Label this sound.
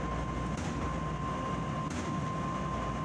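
clothes dryer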